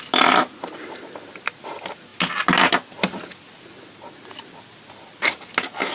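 Handling noise from a small plastic power-supply case and its circuit board being pulled apart on a bench: a handful of sharp clicks and light clatter, two of them close together near the middle.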